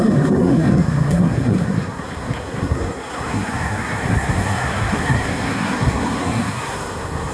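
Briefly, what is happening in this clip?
Electric motor and propeller of a radio-controlled STModel Beaver floatplane running on a 3S battery.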